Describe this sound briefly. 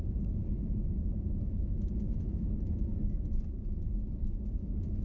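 Airbus A320 takeoff roll heard from inside the cabin: the jet engines at takeoff thrust and the wheels on the runway make a steady, loud rumble with a steady hum under it.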